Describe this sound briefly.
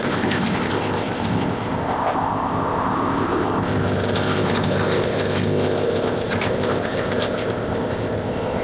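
Skid steer engine running steadily under load as its brush cutter clears a trail, with scattered short cracks.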